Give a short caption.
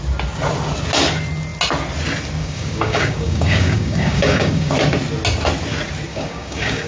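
A utensil scraping and knocking against a pan as grated fresh coconut is stirred while roasting in ghee, with a light sizzle underneath; the roasting is to dry out the coconut's moisture. The scrapes come irregularly, about eight of them.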